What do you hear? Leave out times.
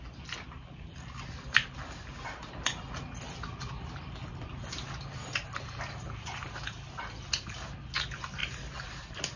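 Several people chewing and crunching singju salad and lettuce leaves: a scatter of small crisp crunches and clicks over a faint low hum.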